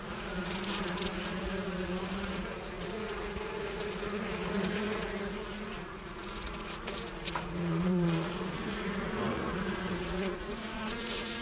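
Honeybees buzzing around the hives in a steady, wavering drone, swelling briefly as a bee passes close about seven and a half seconds in, then fading out at the end.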